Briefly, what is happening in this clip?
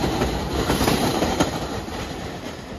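Budd R32 subway train approaching and running through the station without stopping.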